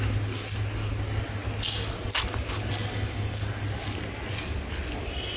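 Marinated paneer and vegetable skewers on a charcoal barbecue grill, sizzling softly over glowing coals. A few sharp crackles or clicks come between about one and a half and four and a half seconds in, over a steady low hum.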